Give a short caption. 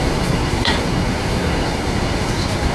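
Two sharp bat-on-ball hits.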